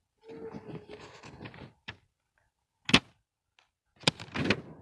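Soft rustling, then scattered sharp knocks and clicks, the loudest about three seconds in and a cluster of them near the end.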